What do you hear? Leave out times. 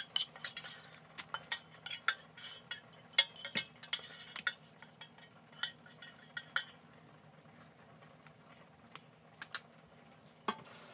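Cookware and utensils clinking and scraping as food is served from a stainless steel pan into plastic containers.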